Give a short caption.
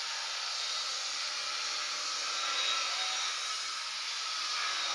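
Handheld angle grinder with a cut-off disc cutting through a steel section, a loud steady grinding whine.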